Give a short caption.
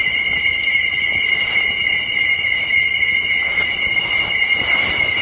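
Night insects calling: two continuous high trills at slightly different pitches.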